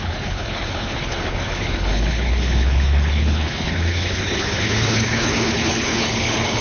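Several large farm tractors' diesel engines running together with a low, steady drone. The drone swells about two seconds in and eases back near four seconds as an engine works harder.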